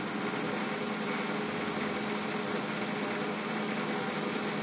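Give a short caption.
Small benchtop metal lathe running steadily with a motor hum while a parting tool cuts a pen blank.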